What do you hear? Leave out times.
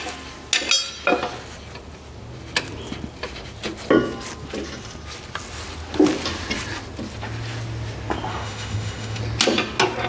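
Steel hand tools clinking and knocking as a 1/2-inch square-drive wrench and extension are worked onto a transfer-case filler plug: a scatter of sharp metallic taps and clicks, a few ringing briefly.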